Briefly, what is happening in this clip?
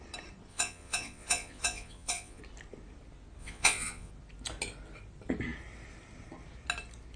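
A metal fork clinking and scraping against a plate of food.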